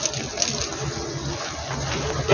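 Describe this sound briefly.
Uncooked rice grains pouring into a pot onto browned vermicelli.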